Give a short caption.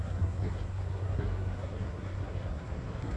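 Passenger train hauled by a Shay geared steam locomotive rolling slowly past: a steady low rumble of the coaches on the rails, with faint wheel clicks.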